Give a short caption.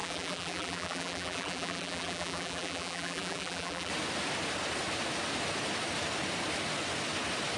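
Fast mountain creek rushing and cascading over boulders in small falls: a steady rush of whitewater with no change throughout.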